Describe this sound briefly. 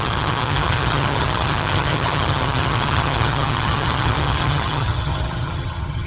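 Car driving on a wet road, heard from a bonnet-mounted camera: a steady rumble of wind on the microphone with tyre and road noise on the wet asphalt.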